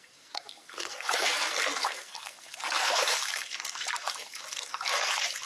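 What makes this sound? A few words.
water splash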